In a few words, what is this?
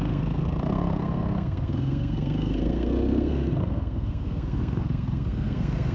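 motorcycle engine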